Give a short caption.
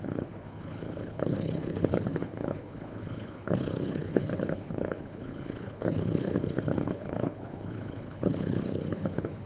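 Domestic cat purring steadily.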